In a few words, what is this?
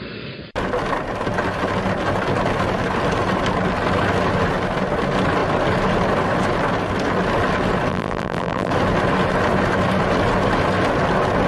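engine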